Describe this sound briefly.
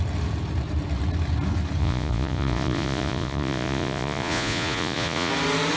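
Vintage gasser drag cars at the starting line: engines running and revving.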